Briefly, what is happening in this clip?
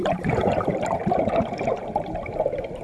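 Muffled underwater sound of scuba regulators: gurgling bubbles from divers' exhalations, with scattered clicks and knocks.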